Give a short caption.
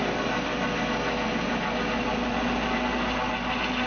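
Trauma helicopter lifting off and climbing away, its turbine and rotor running loud and steady, with a high turbine whine held throughout.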